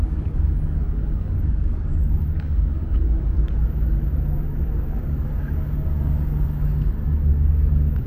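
Street traffic: a vehicle engine's steady low hum over road rumble.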